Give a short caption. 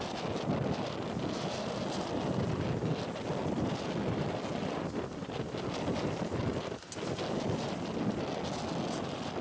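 Strong storm wind buffeting the microphone over the steady rush of heavy surf breaking against and washing over a stone harbour breakwater.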